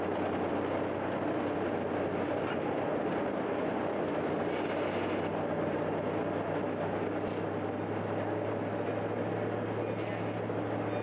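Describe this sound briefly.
Miniature park train riding along, heard from an open passenger car: a steady rumble and rattle of the wheels and cars under a low, even hum.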